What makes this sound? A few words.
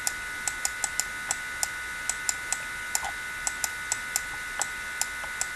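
computer mouse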